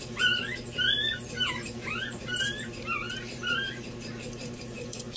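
A puppy whimpering: a run of short, high, squeaky cries, two or three a second, dying away about three and a half seconds in. A brief rustle or clatter follows near the end.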